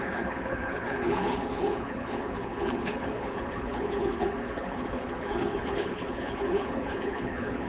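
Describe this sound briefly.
Roland GX-24 vinyl cutter running a contour cut, its servo-driven cutting carriage and grit rollers moving the blade and paper with a steady mechanical whirr and a few sharp clicks.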